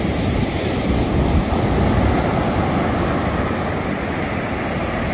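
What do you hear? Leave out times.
Ocean surf breaking on a sandy beach.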